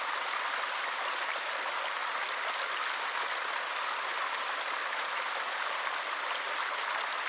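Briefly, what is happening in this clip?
Small forest stream splashing down a short cascade over rocks and a fallen log, a steady, even rush of water.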